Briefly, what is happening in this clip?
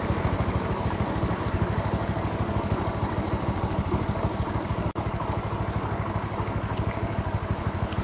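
A motor vehicle engine running steadily with an even pulsing throb.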